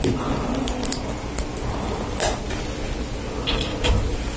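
Small plastic LEGO Technic parts clicking as they are handled and pinned together by hand: a handful of separate sharp clicks, the loudest about two and a half seconds in.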